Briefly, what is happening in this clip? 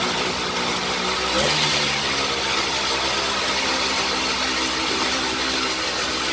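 Small two-stroke motorized-bicycle kit engine being started: four short bursts as it is turned over and briefly fires.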